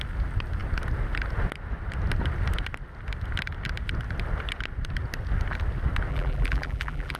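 Gusty wind buffeting the microphone over the hiss of rain, with many irregular sharp ticks of raindrops striking close by.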